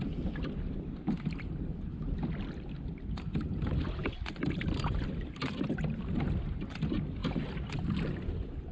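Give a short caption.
Water slapping and lapping against a fishing kayak's hull, with wind on the microphone and many small scattered knocks and ticks.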